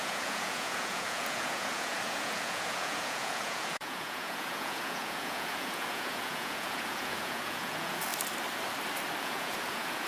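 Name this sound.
water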